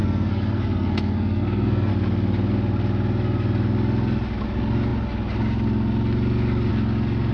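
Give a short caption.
Quad bike (ATV) engine running steadily under way on a rough dirt trail, heard from on board.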